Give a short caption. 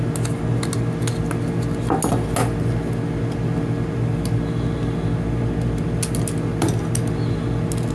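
A small screwdriver, screws and plastic landing-gear legs clicking and tapping as the legs are screwed onto metal retract units. The clicks are scattered and sharp.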